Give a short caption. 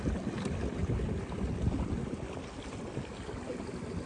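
Steady rushing and splashing of water along a fishing kayak's hull as it travels across open lake water.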